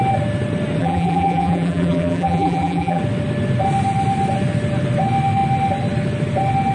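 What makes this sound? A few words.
level crossing alarm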